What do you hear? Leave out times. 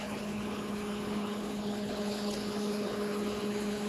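Roborock S5 robot vacuum running over carpet: a steady hum from its suction fan and brushes, wavering briefly a few times as it works.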